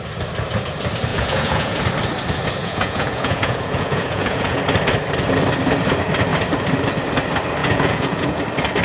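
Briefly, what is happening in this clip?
Steam locomotive 9466, a GWR 9400-class pannier tank, hauling a train of coaches.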